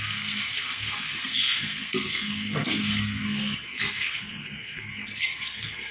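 Wooden spatula stirring and scraping poha (flattened rice) in a metal kadhai over the heat, with a light sizzle and two sharp knocks against the pan about three and four seconds in.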